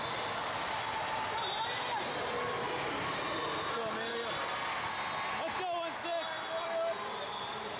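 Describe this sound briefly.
Busy multi-court volleyball hall: many overlapping voices and shouts, with volleyballs thudding on hardwood court floors and being struck on the surrounding courts.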